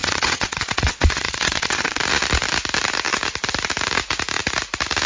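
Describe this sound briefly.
TNT Retro Finale Fountain, a ground fountain firework, burning with rapid, continuous crackling.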